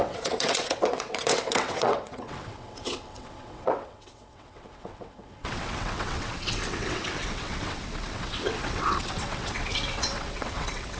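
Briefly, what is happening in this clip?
Hot water poured from a gooseneck kettle onto coffee in a glass pour-over dripper.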